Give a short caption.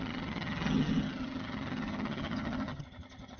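Tohatsu 6 hp four-stroke outboard motor running in a tub of water just after a pull start.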